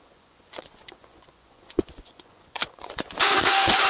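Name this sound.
power drill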